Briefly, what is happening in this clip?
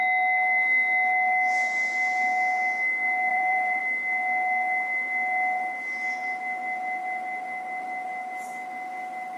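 Meditation bell ringing out and slowly fading, its low tone pulsing gently under a clear higher tone, the closing bell of a meditation session.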